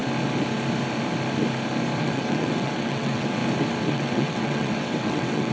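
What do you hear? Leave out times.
Small boat motor running at a steady speed, a constant engine drone.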